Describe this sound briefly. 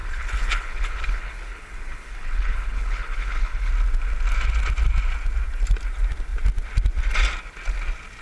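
Wind buffeting the microphone of a windsurf-rigged land yacht running fast over beach sand, a heavy rumble that surges and eases, with a steady higher whir from the moving cart underneath and a few sharp knocks.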